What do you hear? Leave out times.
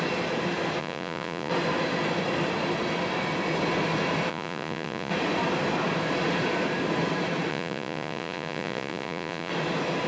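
Freight train hopper cars rolling past at a steady speed: a continuous loud rumble and rattle of steel wheels on the rails.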